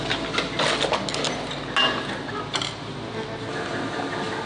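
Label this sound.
molding press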